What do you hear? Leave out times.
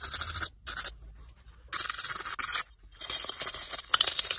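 Stiff brush scrubbing rusty hand-drill parts.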